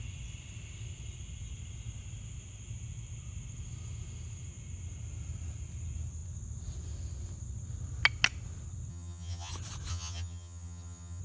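Steady high chirring of insects throughout. A little past halfway, two sharp clicks in quick succession, then a brief rustle, as the wooden fireboard and spindle are picked up and handled.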